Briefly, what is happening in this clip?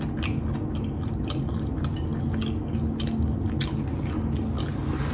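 Close-up mouth sounds of chewing a chicken and cheese quesadilla with the mouth closed: a run of short, irregular wet clicks.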